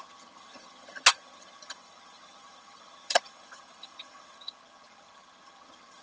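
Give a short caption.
Kitchen knife chopping bell peppers on a plastic cutting board: sharp knocks of the blade striking the board, a dozen or more at uneven intervals, with a couple of short stretches of scraping and handling between them.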